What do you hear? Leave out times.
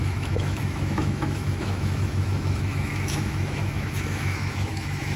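Sand-roasting drum machine for crackers running with a steady low hum, and a few sharp light clicks of metal and sand as a long metal rod is worked inside the drum.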